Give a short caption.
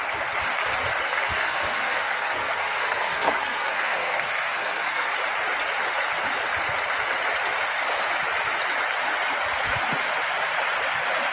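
Shallow river running over a bed of stones and gravel: a steady rush of flowing water.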